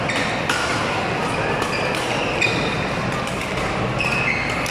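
Badminton doubles rally: rackets striking the shuttlecock in sharp knocks, and shoes squeaking briefly on the court floor, over a background of voices.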